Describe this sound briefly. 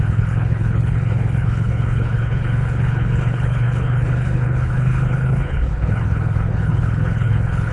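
Ducati Scrambler's air-cooled L-twin engine running under way, heard from the rider's seat, its note dropping and climbing again a few times through the ride.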